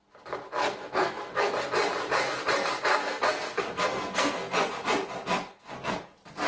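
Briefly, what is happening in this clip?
Hand saw ripping a softwood board lengthwise.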